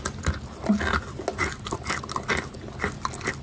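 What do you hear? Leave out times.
A person biting and chewing wet chalk: a dense, irregular run of crunchy clicks and wet mouth sounds.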